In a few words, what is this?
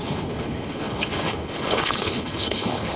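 animal call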